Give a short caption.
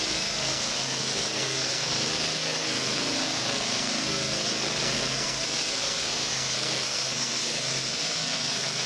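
Petrol-engined power trowel running steadily as it floats wet floor screed, a constant engine drone with a hiss over it.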